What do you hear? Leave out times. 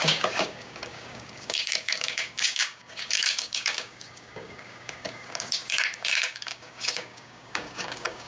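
Peelable rubber coating (Plasti Dip) being pulled and peeled off a dirt bike's plastic rear fender: irregular short bursts of tearing and crinkling.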